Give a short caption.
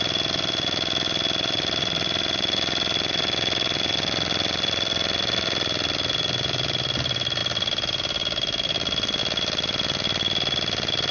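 Microcosm M88 miniature walking-beam steam engine running fast, a rapid mechanical clatter with a steady high tone.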